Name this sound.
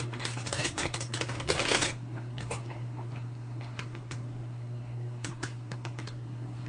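handling noise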